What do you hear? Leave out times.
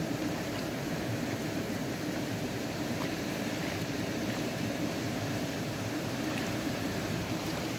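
Steady rushing of shallow stream water flowing over gravel.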